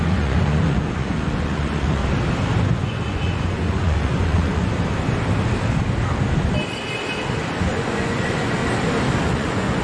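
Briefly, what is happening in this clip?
Road traffic on a busy city street: a steady rumble of passing cars and motor scooters.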